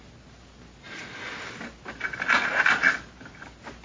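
Handling noise from a cooling fan assembly and its wires being tucked and pressed back into a light fixture: soft rustling with a cluster of light clicks and scrapes about two and a half to three seconds in, and one sharp click near the end.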